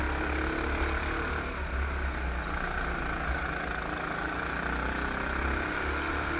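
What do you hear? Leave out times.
Racing kart engine running hard, heard from on board the kart, with a steady low rumble and its note drifting up and down a little through the corners.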